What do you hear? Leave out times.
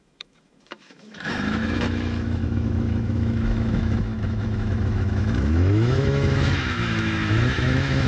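The twin-cylinder two-stroke engine of a 2004 Polaris RMK 800 Vertical Edge snowmobile, running under load as the sled rides over snow. Its pitch rises sharply and drops back several times as the throttle is worked.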